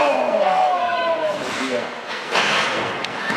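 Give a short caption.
Ice hockey play echoing in a rink: sharp knocks of sticks and puck against the ice and boards, with indistinct shouting from players and onlookers.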